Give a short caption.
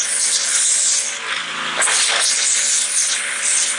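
Pressure washer running: a steady motor hum under the hiss of the water jet blasting a carved pumpkin apart.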